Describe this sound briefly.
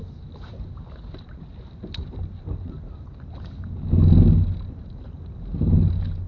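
Sounds on a bass boat on the water.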